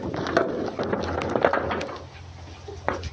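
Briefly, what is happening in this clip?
Red fox and cat play-fighting on a wooden board.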